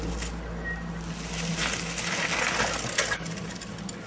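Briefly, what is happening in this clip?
Trials bicycle hopping and landing: scattered sharp knocks and metallic clinks as the tyres, rims and chain hit the ground, with short bursts of scuffing noise.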